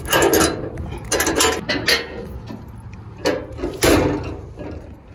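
Several short metal clacks and knocks as fittings on a dump trailer's tarp arm are handled, the loudest about four seconds in.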